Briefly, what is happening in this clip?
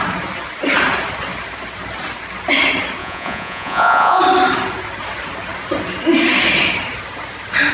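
A woman breathing hard from exertion during plank knee-to-elbow crunches.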